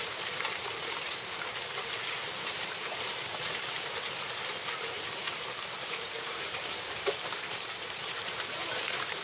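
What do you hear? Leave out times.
Heavy hail mixed with pouring rain, hailstones pattering densely and steadily on leaves and a wall ledge.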